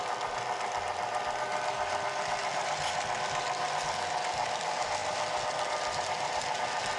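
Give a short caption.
HO-scale model diesel locomotive and train running on track, heard up close from a camera car coupled to it: a steady whirring drone of the motor and wheels on the rails, with fine rapid ticking.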